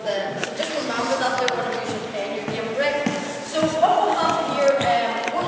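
Balls bouncing on a wooden sports-hall floor, a few scattered thumps, under people's voices talking in the hall.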